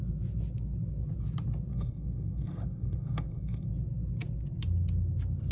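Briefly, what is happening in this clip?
Irregular small clicks and taps of fingers and tiny metal parts on an opened iPhone 6: the screen's ribbon-cable connectors being pressed back onto the logic board and a small shield bracket being fitted. A steady low hum underneath.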